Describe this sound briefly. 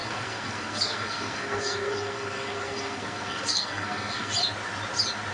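A small bird chirping over and over.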